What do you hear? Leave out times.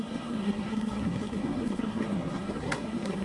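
Electric kettle heating up to the boil.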